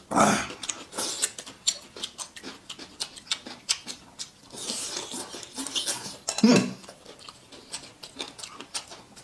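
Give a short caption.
Close-miked eating: noodles slurped in several loud, noisy bursts over a steady run of wet chewing and crunching of cucumber and boneless chicken feet.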